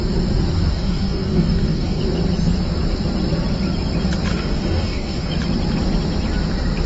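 Outdoor pond-side ambience: a steady low rumble with faint, quick high chirps from insects or birds in the middle of the stretch.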